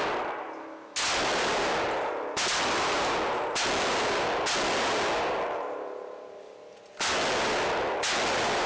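Gunshots in an indoor shooting range: about eight single shots, roughly a second apart with a longer pause in the middle, each one ringing on in the booth's echo.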